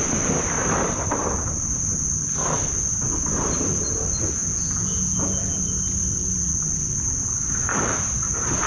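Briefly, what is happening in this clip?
Insects trilling in one steady high unbroken note over a low rush of background noise.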